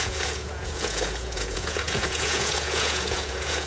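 Plastic packaging crinkling and rustling irregularly as a package is unwrapped by hand.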